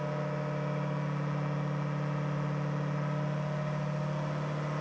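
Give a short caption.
L5P Duramax 6.6 L V8 turbodiesel with an S369SXE turbo running under load on a dyno run. Its note holds steady for most of the time.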